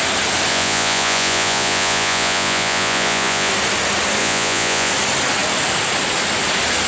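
Small ornamental fountain: water splashing steadily into its basin.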